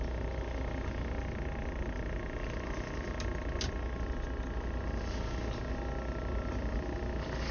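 Steady low mechanical drone of engine machinery, with faint steady hum tones over it and a light click about three and a half seconds in.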